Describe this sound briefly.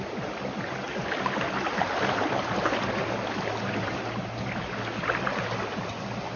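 Fast-flowing, flooded river rushing steadily.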